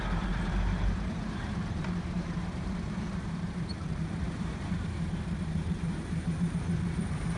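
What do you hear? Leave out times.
Diesel passenger train rolling slowly past at close range.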